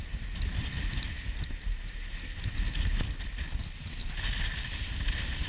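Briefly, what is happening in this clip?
Rigid inflatable speedboat under way.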